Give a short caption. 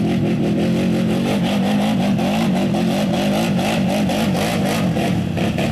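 ATV engines revving hard under load as the quads churn through deep mud, the pitch wavering up and down.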